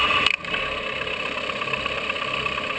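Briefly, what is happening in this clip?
Milling machine spindle running with an end mill cutting the trigger pocket of an EP Armory 80% AR-15 lower, a steady mechanical whine.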